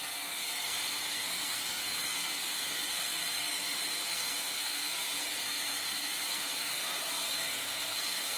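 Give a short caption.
Homemade band sawmill running steadily: a continuous mechanical whir from its motor and band blade, with a constant high tone over it.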